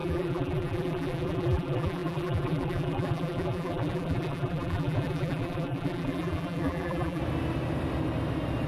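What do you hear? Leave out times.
Ship's auxiliary diesel generator engine running steadily and loudly in the engine room, being run for an overspeed trip test.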